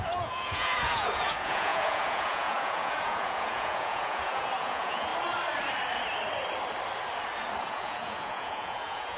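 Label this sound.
crowd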